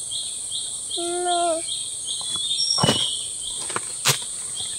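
Forest background of a steady high insect drone and a high chirp repeating about three times a second. About a second in, a small child gives a short whimper. Dry leaves and twigs crackle a couple of times near the middle as she shifts on the forest floor.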